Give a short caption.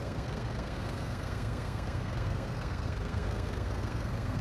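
Vintage tractor engine running steadily while the tractor pulls a plough, a constant low rumble.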